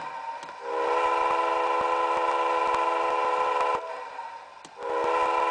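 A Tsunami model-locomotive sound decoder plays two long locomotive horn blasts through a small 23 mm high-bass speaker. The first starts about half a second in and stops about three seconds later. The second starts about a second after that and is still sounding at the end.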